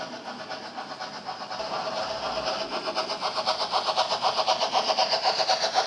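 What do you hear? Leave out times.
HO-scale model tank-wagon train running along the track, a steady rolling rattle of wheels on rail.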